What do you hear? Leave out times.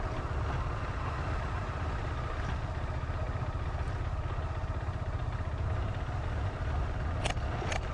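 Steady engine and road noise from a moving vehicle, with a heavy low rumble.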